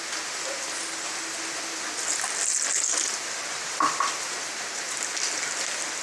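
A hand mixing a wet wheat-and-rice-flour batter in a bowl: soft, wet stirring sounds, loudest about two and a half seconds in, with two sharp clicks a little after three and a half seconds in.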